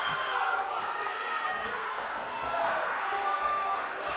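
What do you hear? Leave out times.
Small crowd of spectators shouting and cheering during the fight, many voices yelling over one another without a break.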